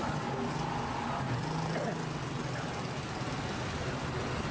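Small engines running steadily, with street noise from a moving procession.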